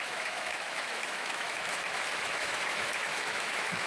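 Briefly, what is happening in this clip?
Large concert-hall audience applauding in a sustained ovation.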